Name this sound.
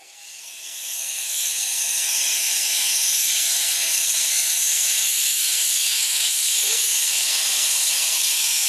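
steam locomotive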